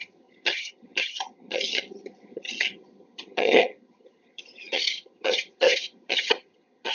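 A metal spoon scraping the last batter from the inside of a mixing bowl: about fifteen short scrapes at an uneven pace.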